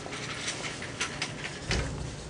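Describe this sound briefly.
Laundromat sounds: a wire laundry cart rattling and clothes being handled.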